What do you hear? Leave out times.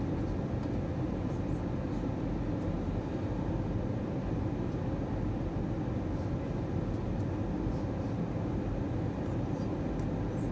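Steady cabin noise inside an Airbus A320 on descent: the even rush of engines and airflow heard through the cabin, unchanging throughout.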